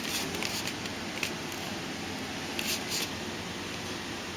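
Pomeranian puppies' claws scratching and clicking on a tile floor as they scuffle over a rope toy: a few short, scattered scratches over a steady background hum.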